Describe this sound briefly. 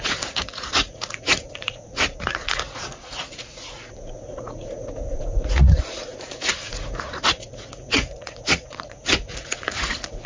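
Thick glossy slime being stretched, pressed and folded by hand, giving dense, irregular sticky crackles and clicks as it pulls apart and folds.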